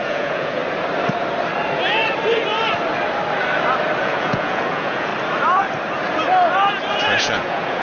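Football stadium crowd during open play: a steady mass of spectators' voices with scattered individual shouts rising above it.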